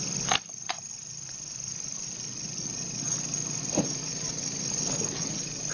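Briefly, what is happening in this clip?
Loud, steady chorus of night insects, high-pitched and unbroken.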